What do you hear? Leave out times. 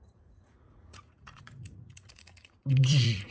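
Plastic joints and parts of a Transformers Barricade toy figure clicking as they are twisted and snapped into robot mode.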